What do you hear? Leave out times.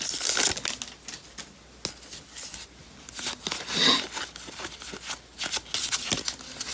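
Trading card pack wrapper tearing and crinkling, with cards sliding against each other as they are handled.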